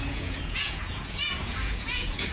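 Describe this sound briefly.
Finches chirping.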